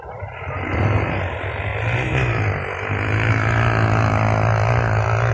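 Small single-cylinder 150 cc trail-bike engine revving hard. It grows louder about half a second in, then holds a loud, fairly steady note.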